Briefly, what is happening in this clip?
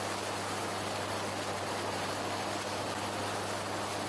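Gyroplane in cruise flight: a loud, steady drone of the engine and pusher propeller under a constant rush of wind from the airflow.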